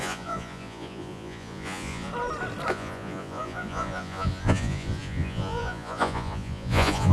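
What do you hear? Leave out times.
Kayak moving through lily pads and marsh plants: irregular paddle strokes and splashes, with plants brushing the hull. Waterfowl call now and then in the background.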